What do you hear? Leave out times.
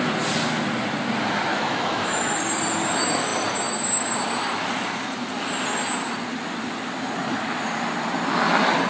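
Automated side-loader garbage truck's diesel engine running, rising in pitch now and then as the lift arm works and the truck moves off.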